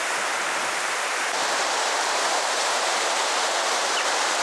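Steady hiss of small waves washing onto a shallow sandy shore at low tide. It grows a little louder about one and a half seconds in.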